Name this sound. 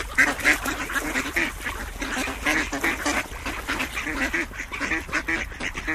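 duck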